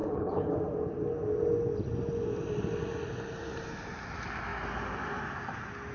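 Airbus A319 passing overhead: its CFM56 engines rumble, over which sounds a steady whistle, two close tones, from the fuel overpressure protector (FOPP) vents under the wings. The whistle is strongest in the first half and fades as the rushing jet noise carries on.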